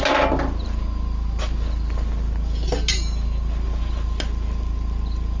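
A large aluminium cooking-pot lid clatters down onto a metal rack just under half a second in, followed by a bright metallic clink of cooking utensils a few seconds later and a single click near the end, over a steady low hum.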